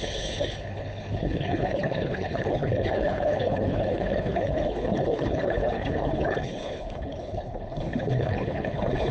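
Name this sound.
scuba regulator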